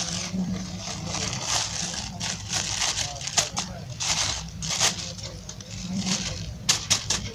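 Thin plastic bag of all-purpose flour crinkling and rustling in the hands as it is squeezed and emptied into a bowl, in irregular strokes with a few sharper crackles near the end.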